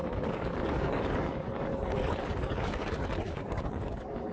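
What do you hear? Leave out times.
A hydrofoil motorboat under way: a steady engine and drive drone with a humming tone, and wind rushing over the microphone.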